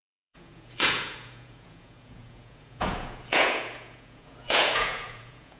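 Sharp cracks: three loud ones spaced a second or more apart, with a softer one just before the second, each fading out over about half a second.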